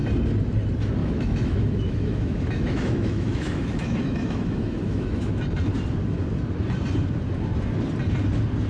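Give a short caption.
A BNSF freight train rolls past, its wheels clicking steadily over the rail joints under a continuous rumble.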